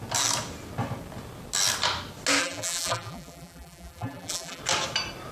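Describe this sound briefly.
Hand ratchet and socket clicking in about a dozen short strokes.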